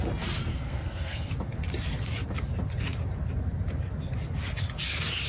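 Sheets of scrapbook cardstock being handled: a louder paper rustle at the start as a sheet is lifted and moved aside, then faint rustling and sliding of paper on the desk, with a little more rustle near the end.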